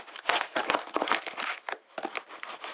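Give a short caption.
Large cardboard box being cut and torn open along its top.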